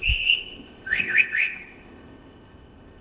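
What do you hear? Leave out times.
Recorded bird chirps from a train-station speaker, the audible guide that marks stairs for vision-impaired passengers.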